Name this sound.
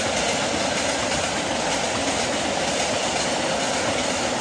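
freight train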